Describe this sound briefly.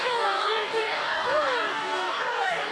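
A group of people talking and calling out over each other at once, several voices overlapping into lively chatter.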